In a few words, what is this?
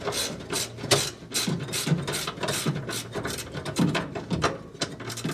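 ratchet wrench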